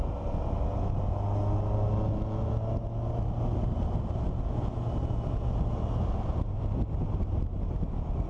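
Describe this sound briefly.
A motor vehicle's engine running on the move, its pitch rising several times as it speeds up, over a steady low rumble.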